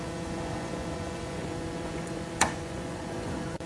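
Steady hum, a few even tones held level throughout, with a single sharp click about two and a half seconds in.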